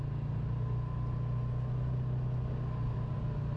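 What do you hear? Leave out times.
ATV engine running steadily under way, its pitch dipping briefly several times as the throttle eases off and comes back on.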